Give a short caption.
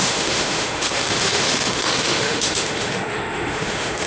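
Black plastic courier mailer bag crinkling and rustling as hands handle and pull it open, with sharp crackles.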